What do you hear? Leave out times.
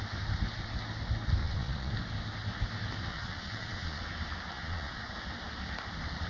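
Wind buffeting the microphone in gusts.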